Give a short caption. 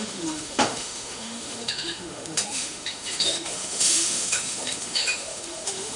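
Oil and small pieces of Tajima wagyu sizzling on a hot teppanyaki steel griddle, with metal spatulas clicking and scraping on the plate.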